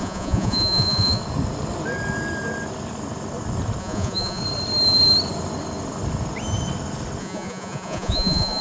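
A handler's herding whistle giving commands to a border collie working cattle: about seven short held notes in turn, some low and some high, each lasting half a second to a second, several ending with a slight upward flick. A high note about halfway through is the loudest. Wind rumbles on the microphone underneath.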